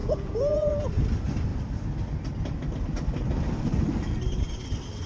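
Roller coaster car running along its steel track: a steady rumble and clatter of the wheels on the rails.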